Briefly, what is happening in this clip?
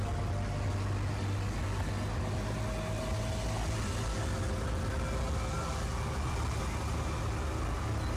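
Car cabin noise while driving: a steady low engine and road rumble, with a faint whine that rises and falls a little.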